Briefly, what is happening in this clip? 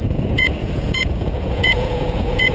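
Wind rushing over the microphone in paraglider flight.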